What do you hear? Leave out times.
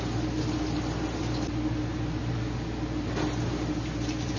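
Steady motor hum with a constant hiss, like a kitchen appliance or fan running, with a few light clicks and taps scattered through it as food is placed into a bowl.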